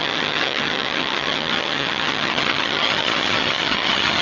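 Football stadium crowd noise: a steady roar from the stands that slowly eases off.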